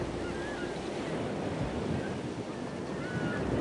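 Ocean surf washing steadily onto a beach, with a few short chirping calls heard over it.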